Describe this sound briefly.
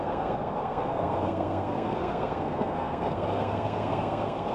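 Steady rush of wind buffeting the microphone of a moving dirt bike, with the Kawasaki KLX150L's single-cylinder four-stroke engine running faintly beneath it.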